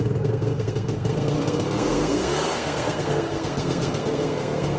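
Ski-Doo Tundra's single-cylinder Rotax two-stroke idling. About two seconds in, the engine note sags and climbs back up as the RER CDI box kills spark, lets the motor stall for a split second and restarts it turning the other way, switching from reverse back to forward, then it idles steadily again.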